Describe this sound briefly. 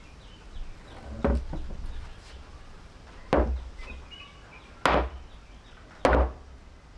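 Wood-on-wood knocks from a large wooden mallet, a log head on a hardwood handle, handled against a wooden workbench.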